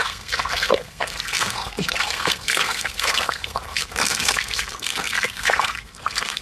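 Water splashing, pouring and trickling in quick, irregular bursts, as shallow muddy water is worked.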